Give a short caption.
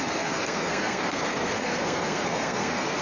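Steady rush of a shallow, fast river running over rocks in rapids.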